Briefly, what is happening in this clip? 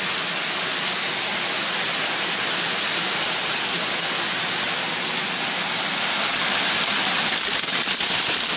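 Hail and rain falling steadily, an even hiss with scattered sharp ticks.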